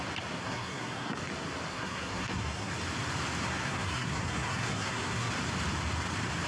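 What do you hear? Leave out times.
Steady rushing of a mountain stream tumbling over rocks.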